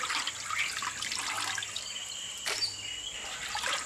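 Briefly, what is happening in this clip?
Raw chicken pieces being washed by hand in a large aluminium pot of water: irregular sloshing and trickling as pieces are squeezed and lifted, with water dripping back and several sharp splashes. A steady high insect drone runs underneath.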